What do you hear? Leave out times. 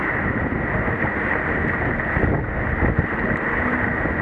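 Steady wind buffeting the microphone of a camera mounted on a sea kayak, over the wash of choppy sea around the boat.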